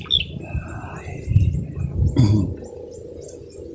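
A wild animal gives a short, high, steady call about a second in, over faint outdoor pond ambience. A few low bumps follow around the middle.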